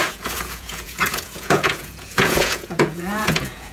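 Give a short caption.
Disposable aluminium foil roasting pan crinkling and knocking as gloved hands move and rub salt into a raw pig head in it, with irregular sharp taps and rustles.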